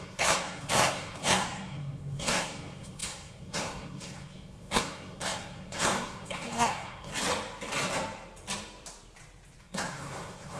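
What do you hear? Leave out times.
Steel trowel scraping and working tile mortar.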